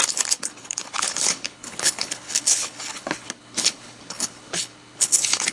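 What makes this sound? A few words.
card pack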